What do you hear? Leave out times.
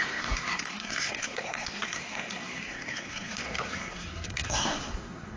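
Spinning reel cranked steadily.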